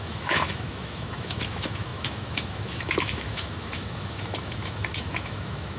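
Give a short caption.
Steady high-pitched insect chorus, with scattered light clicks and knocks over it.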